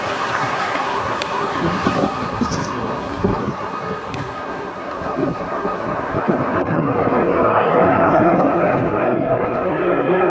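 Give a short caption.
Four-engine Airbus A380 jet airliner passing overhead, its engines giving a steady jet noise.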